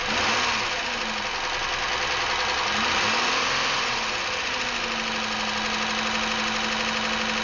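The 3100 V6 of a 1999 Chevy Malibu running with an internal engine noise that doesn't sound good. The owner does not take it for rod knock and has yet to tell whether it comes from the bottom end or the top end (valves, lifters).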